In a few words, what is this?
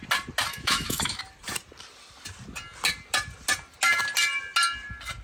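hand tool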